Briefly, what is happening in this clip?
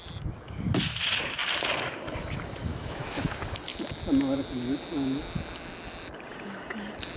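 Wind buffeting the microphone of a handheld camera.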